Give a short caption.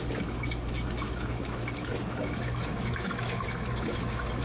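Drip coffee maker brewing: a steady low hum under many small pops, gurgles and drips.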